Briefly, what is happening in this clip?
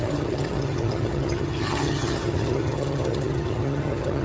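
Tamarind water being poured from a steel vessel into a hot steel pot of fried onions and tomatoes.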